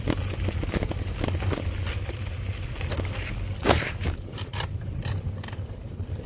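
Bicycle being ridden, with a steady low rumble and irregular scraping and clicking, and one sharp knock a little under four seconds in.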